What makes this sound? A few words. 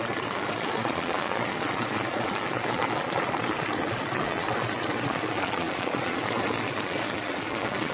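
grinding stone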